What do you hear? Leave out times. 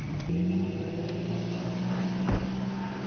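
Lifted Jeep pickup's engine running under throttle at a steady pitch as it ploughs through a mud hole.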